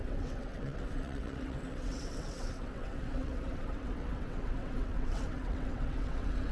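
City street background: a steady rumble of traffic with a constant low hum running under it.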